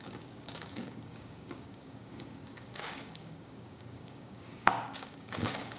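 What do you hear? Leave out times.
Baked Cambrian clay cookie being bitten and chewed close to the mouth. A few small crackles come first.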